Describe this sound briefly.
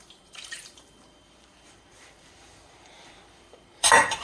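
Stock trickling from a saucepan into a glass baking dish as the pour tails off.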